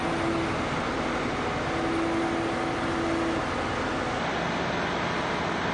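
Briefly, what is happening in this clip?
Heavy vehicle engines running steadily with a droning hum.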